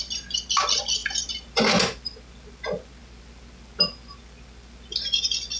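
Wire whisk rattling and clicking quickly against a ceramic bowl while beating eggs with heavy cream, in two spells. A louder thump comes about one and a half seconds in, and a lighter knock a couple of seconds later.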